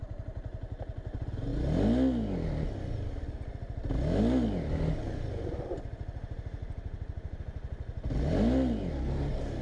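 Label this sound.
motorcycle engine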